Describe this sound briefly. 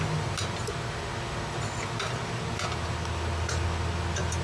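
Sharp metallic clinks and taps from a small cast metal bar being set on the steel pan of a beam balance and the balance being handled.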